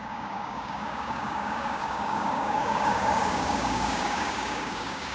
Soundscapes > Urban
A car driving by in Hervanta, Tampere. Some wind may be heard in the background. The sound was recorded using a Samsung Galaxy A25 phone